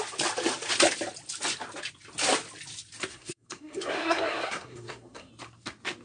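Water splashing and a plastic bucket and dipper knocking as water is scooped up and the bucket carried off in a hurry, with a short pitched cry a little after three and a half seconds in.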